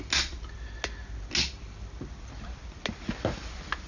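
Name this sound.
switch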